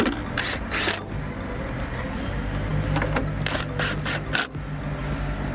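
DeWalt cordless drill-driver working screws on the front of a moulded-case circuit breaker, with a series of sharp clicks and scrapes from the bit and metal parts.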